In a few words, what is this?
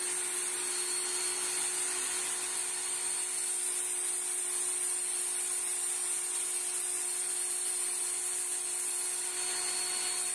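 belt sharpener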